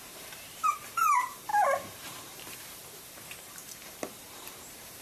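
Three-week-old Boxer puppy whimpering: three short, high cries in quick succession about half a second in, the last one sliding down in pitch.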